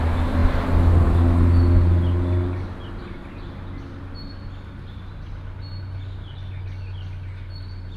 丹路, 南迴公路 Shizi Township - Bird call
Beside the road, Chicken roar, in the morning, Traffic sound, Bird call
Binaural recordings, Sony PCM D100+ Soundman OKM II
Shizi Township, Pingtung County, Taiwan, 28 March 2018